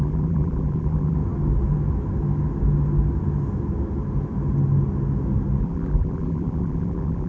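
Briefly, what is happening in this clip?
Cabin noise inside a Boeing 737 MAX 9 taxiing: a steady low rumble with uneven bumps, a steady hum and a faint higher whine.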